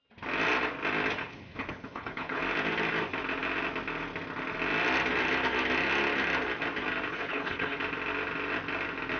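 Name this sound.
motorcycle engine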